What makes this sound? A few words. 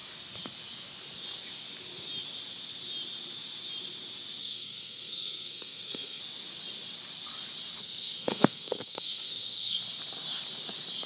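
cicada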